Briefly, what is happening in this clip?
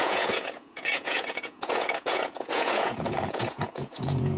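A hand rummaging through a cardboard box of loose plastic model-kit parts and sprue pieces, the pieces clattering and clicking against each other in a rapid, continuous rattle.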